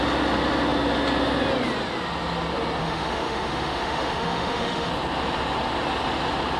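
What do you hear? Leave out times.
Heavy flatbed truck's diesel engine running as the truck pulls through and away.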